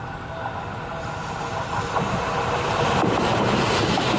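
Seibu Railway commuter electric train approaching and passing close by, its running noise growing steadily louder. Its wheels click sharply over rail joints twice in the second half.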